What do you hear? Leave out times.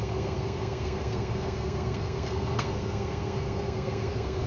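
Caterpillar C13 ACERT diesel engine of a NABI 40-foot transit bus running steadily with a low rumble and a constant drone, heard from inside the cabin near the back. A few faint ticks of cabin rattle sound now and then.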